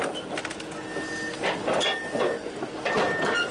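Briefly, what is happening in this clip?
Volvo EC360LC excavator tracking past.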